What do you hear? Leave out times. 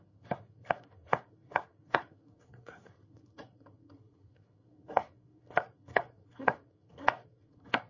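A chef's knife slices king oyster mushrooms on a plastic cutting board.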